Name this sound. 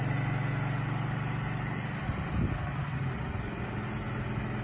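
crane engine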